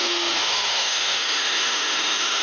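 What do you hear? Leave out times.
Benchtop table saw running and ripping a board lengthwise. The motor's pitch drops and rises a few times as the cut loads it.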